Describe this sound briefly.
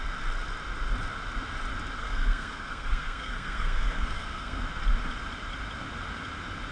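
Wind buffeting the microphone in gusts over a steady rush of surf.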